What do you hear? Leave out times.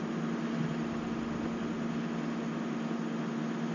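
A truck engine running steadily at constant speed, driving the truck-mounted crane as it lowers an underground propane tank into its hole.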